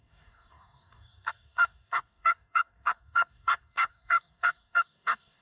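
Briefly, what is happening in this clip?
Turkey yelping.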